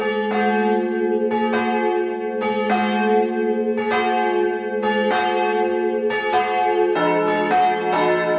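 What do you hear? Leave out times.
The parish church's five swinging bells, the small, middle-small, noon, middle-large and large bell, heard up close in the belfry as they start ringing together.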